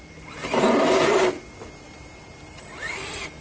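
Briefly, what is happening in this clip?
RC scale crawler driving through mud: its electric motor and drivetrain whine in about five short, loud bursts of throttle, with a lower rumble between them as it crawls. A faint steady high tone runs underneath.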